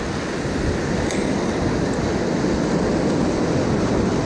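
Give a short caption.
Small waves washing in over the sand in a steady hiss, with wind rumbling on the microphone.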